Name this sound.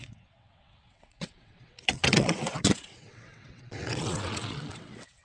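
inline skates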